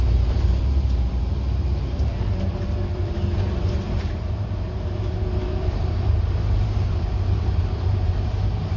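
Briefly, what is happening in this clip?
Scania N230UD OmniCity double-decker bus under way, heard from inside on the upper deck: the diesel engine and driveline run with a steady low rumble, their pitch slowly rising and falling as the bus pulls through its long gears.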